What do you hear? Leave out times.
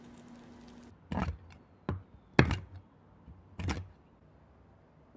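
A chef's knife chopping almonds on a wooden cutting board.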